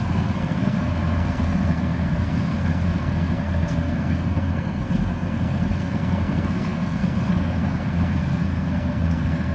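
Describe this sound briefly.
Kubota DC93 combine harvester's diesel engine and threshing machinery running steadily as it cuts rice, a low even hum with no change in speed.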